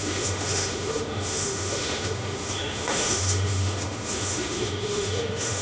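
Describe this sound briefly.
Hands kneading and rubbing a moist mix of ground urad dal and spices in a steel plate, a soft scratchy rustle that comes and goes, with two short clicks.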